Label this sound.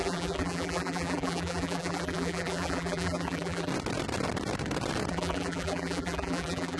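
train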